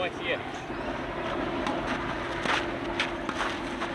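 Tennis ball struck by rackets and bouncing on a clay court during a rally: a string of sharp, separate knocks at irregular intervals.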